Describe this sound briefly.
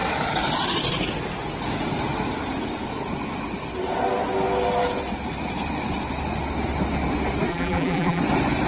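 Steam locomotive 3801 on the move.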